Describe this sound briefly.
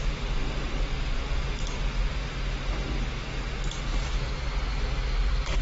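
Computer mouse clicks: about seven short single clicks at uneven intervals, over a faint low hum.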